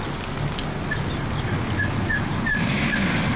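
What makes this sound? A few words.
truck engine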